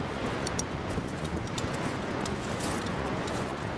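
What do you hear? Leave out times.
Steady, loud roar of Benbow's churning lava lake throwing up spatter.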